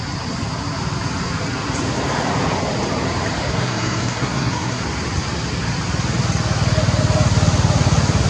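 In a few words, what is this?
ambient noise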